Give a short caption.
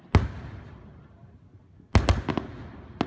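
Aerial fireworks shells bursting a few blocks away.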